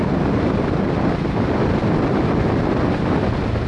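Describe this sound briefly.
Honda Shadow VT700C's V-twin engine running at road speed.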